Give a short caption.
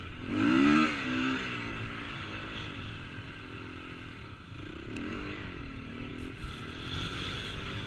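KTM 450 motocross bike's four-stroke single-cylinder engine revving up and down while riding.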